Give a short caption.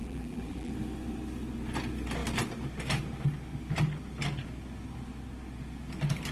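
Komatsu PC78US mini excavator's diesel engine running steadily as it digs, with repeated sharp clanks and knocks of the bucket and its linkage working the soil.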